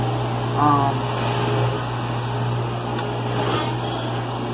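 A steady low machine hum, with a short spoken sound about a second in and a faint click about three seconds in.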